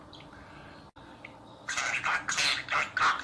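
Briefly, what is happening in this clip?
Pet budgerigar chattering in its high, scratchy voice.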